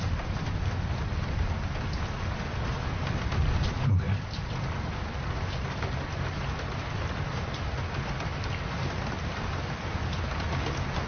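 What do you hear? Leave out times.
Steady rain.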